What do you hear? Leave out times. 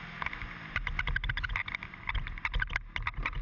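Honda CRF250R single-cylinder four-stroke motocross engine under hard riding. It revs up and drops off again and again through gear changes and turns, with knocks over bumps.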